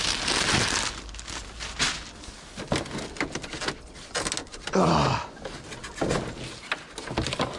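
Plastic roof panel of a chicken coop being lifted off and handled, with scattered knocks, scrapes and clothing rustle. A short effortful grunt about halfway through.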